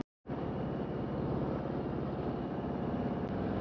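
Harley-Davidson Road King Special's V-twin engine running steadily as the motorcycle cruises along the road, with road and wind noise. The sound cuts out completely for a moment just after the start.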